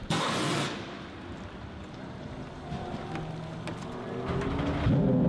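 Porsche 991.2 RSR's 4-litre flat-six, on open exhaust, running at low revs. It comes up about three seconds in, dips and rises in pitch once, then runs loud and steady from about five seconds in. Near the start there is a loud half-second blast of hiss.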